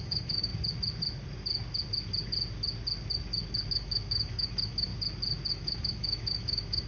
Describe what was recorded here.
small path, called "Sigge Gass", a cricket at night, at the edge of the butchery, (Sony PCM D50, Primo EM172)